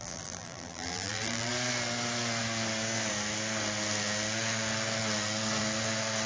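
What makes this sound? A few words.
string trimmer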